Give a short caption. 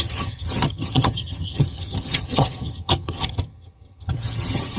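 Irregular scraping, rustling and clicking of hands working at a brake shift interlock switch by a column shift lever, close to the microphone.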